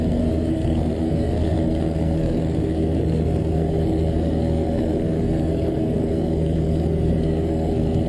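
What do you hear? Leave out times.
Cessna 172's piston engine and propeller running steadily in flight, heard inside the cockpit as a loud, even drone with no change in pitch.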